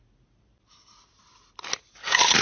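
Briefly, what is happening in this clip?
Tumbled crystals and rough crystal chunks poured from cups into a box of stones, clattering and rattling in about ten separate pours of varying length.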